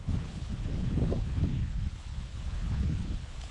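Wind buffeting the microphone, a loud, uneven low rumble, with dry reeds rustling.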